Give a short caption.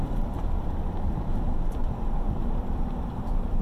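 A car on the move: a steady low rumble of road and engine noise, broken by frequent small knocks and rattles.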